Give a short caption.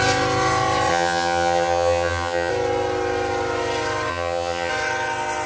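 Norfolk Southern freight locomotive horn blowing for a grade crossing: a short blast.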